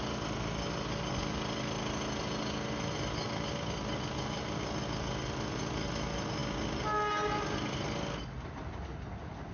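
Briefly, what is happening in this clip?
PATH Kawasaki PA-5 train approaching and pulling into the station.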